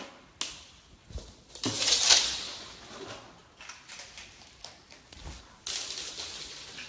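Fennec foxes scampering on a hard, smooth floor: claws skitter and scrabble in quick bursts, loudest about two seconds in and again around six seconds.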